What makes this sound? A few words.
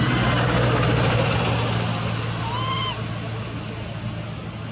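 monkey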